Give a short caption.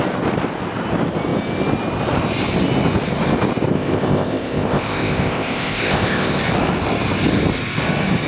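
Electric radio-controlled helicopters in flight: rotor blades whooshing over the whine of their electric motors, the pitch sliding up and down as they manoeuvre.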